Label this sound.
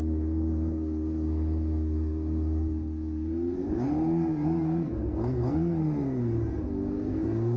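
snowmobile engine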